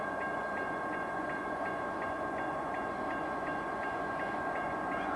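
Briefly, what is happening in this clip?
Railroad grade-crossing warning bell ringing with an even, steady rhythm of strokes, sounding while a train approaches the crossing.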